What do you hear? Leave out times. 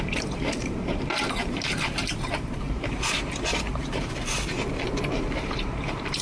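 Close-up eating sounds: crunching bites into breaded fried chicken wings and chewing.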